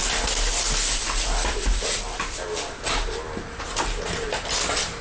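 A sealed trading-card hobby box being opened by hand: the wrapper and cardboard crinkle and tear in quick, irregular rustles.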